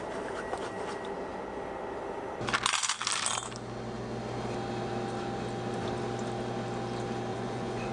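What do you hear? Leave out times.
A clatter of small hard pieces on metal, as chocolate callets are tipped into a stainless-steel saucepan, set between stretches of steady kitchen-machine hum.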